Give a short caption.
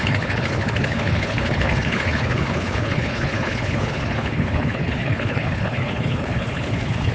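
Steady engine-like motor noise running without change, dense and even with most of its weight in the lower range.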